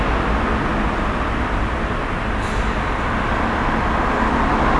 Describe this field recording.
waiting room ambience at Studenci station, later a train engine starts. (SD702 AT BP4025)